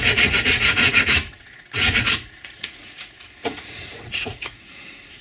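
A hand file rasping across the edge of a plywood profile held in a bench vise, with quick back-and-forth strokes of about six a second that stop about one and a half seconds in. A short burst of filing follows, then a few faint knocks as the vise is opened and the piece is taken out.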